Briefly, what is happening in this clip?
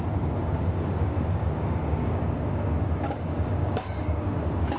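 Steady rumble of a commercial kitchen's ventilation, with a few light metallic clinks of tongs against pans.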